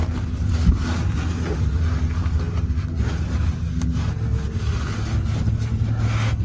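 Light rubbing and handling noise from an oil-covered hand working right at the camera, over a low steady hum.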